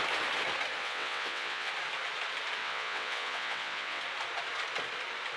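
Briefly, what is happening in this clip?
A train running at speed on rails.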